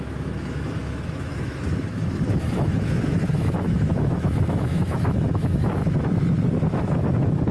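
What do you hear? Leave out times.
Motorcycle engine running under way with wind noise on the microphone.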